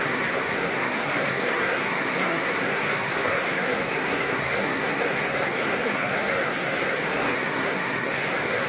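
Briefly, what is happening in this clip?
Heavy rain pouring down steadily onto wet pavement and puddles, an even, unbroken hiss.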